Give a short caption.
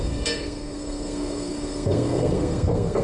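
Granite stones knocking and scraping on the steel table of a hydraulic stone splitter as they are shoved into place, with sharp knocks scattered throughout. Under them the machine hums steadily.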